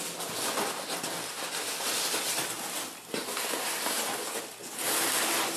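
Foam packing peanuts and crumpled cardboard rustling and crackling as a hand digs into the open end of a shipping box. The sound is continuous and swells about four and a half seconds in.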